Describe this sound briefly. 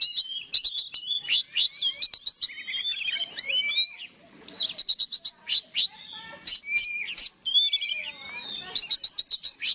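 Oriental magpie-robin singing non-stop in a combative mood: a rapid, varied stream of whistled glides mixed with fast rattling trills and sharp clicking notes.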